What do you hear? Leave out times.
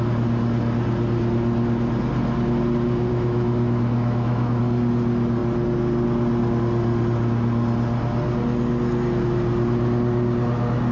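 Lawn mower engine running steadily at a constant speed, a continuous even drone.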